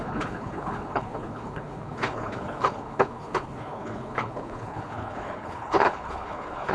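Irregular clicks and light knocks, about seven of them and unevenly spaced, inside a SOR NB 12 city bus over a faint steady hum.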